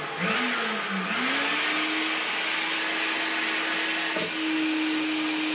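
Canister wet-and-dry vacuum cleaner running, drawing air through the pipe of a marshmallow cannon. Its motor hum climbs in pitch over the first two seconds as it spins up, then holds a steady whine over the rush of air. There is a brief knock about four seconds in, and the hum is a little louder after it.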